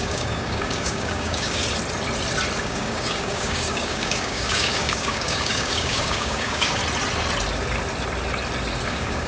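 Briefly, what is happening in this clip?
Beef steak and sliced onions sizzling in a pot on low heat: a steady soft crackle with scattered small pops.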